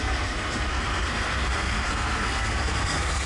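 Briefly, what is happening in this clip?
Road traffic: cars driving round a roundabout make a steady low rumble of engines and tyres.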